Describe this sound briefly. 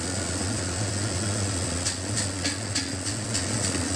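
Commercial bread slicer's electric motor running with a steady low hum.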